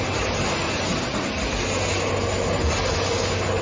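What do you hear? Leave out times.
Automatic toilet-paper packing machine running: a steady mechanical drone with a low hum, broken now and then by short sharp clicks from its moving parts.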